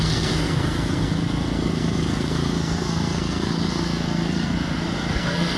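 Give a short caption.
Bus engine idling with a steady rumble.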